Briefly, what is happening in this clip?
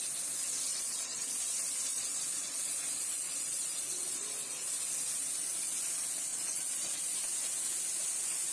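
Chopped tomatoes sizzling in hot oil in a wok: a loud, steady frying hiss that starts suddenly as they go into the pan.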